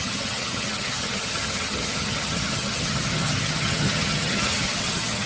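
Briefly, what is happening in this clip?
Chopped onion, tomato and green chillies sizzling steadily in a non-stick kadai, stirred now and then with a silicone spatula.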